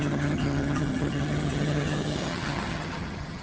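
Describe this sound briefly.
Small outboard motor on an inflatable dinghy running at speed: a steady engine drone.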